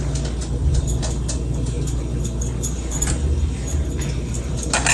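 Light taps and clinks of a metal spoon scraping and placing potato filling onto rolled dough, with a few sharper clicks near the end, over a steady low hum.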